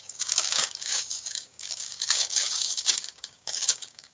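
Tissue paper crinkling and peeling away from the tacky, paint-covered gel plate in several rustling stretches, going quiet near the end.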